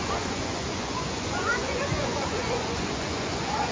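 Waterfall pouring down several rock tiers: a loud, steady rush of falling water, with people's voices faintly mixed in.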